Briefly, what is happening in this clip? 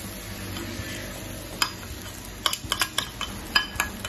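Okonomiyaki batter with shredded cabbage and meat sizzling as it is poured onto a hot iron griddle.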